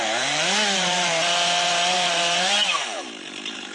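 Stihl MS362 two-stroke chainsaw on an Alaskan chainsaw mill running at high revs, dipping briefly under load early on and recovering. About three seconds in the throttle is released and the revs fall away to idle.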